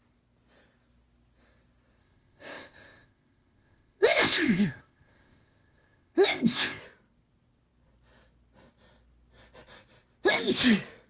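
A man sneezing three times, loudly, a couple of seconds apart, with quieter short catching breaths building up before the sneezes; the sneezes are self-induced.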